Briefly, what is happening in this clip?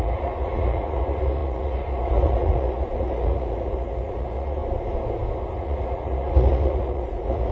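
Wind buffeting a webcam's microphone.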